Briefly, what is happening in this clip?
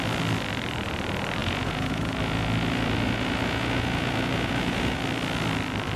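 Small boat's outboard motor running steadily at low speed.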